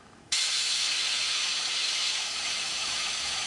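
Badger Sotar 2020 airbrush spraying a fine line of paint: a steady hiss of air that starts abruptly about half a second in.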